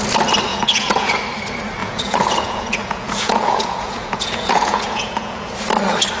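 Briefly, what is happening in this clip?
Tennis ball bounced on a hard court by a player before serving.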